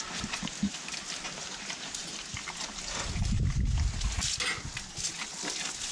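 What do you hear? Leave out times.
Goat eating banana peels off the straw: chewing, with dry straw and peels rustling and crackling.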